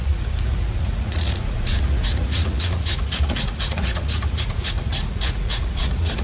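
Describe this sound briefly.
Ratcheting wrench clicking as it backs out a brake caliper bolt: a few clicks.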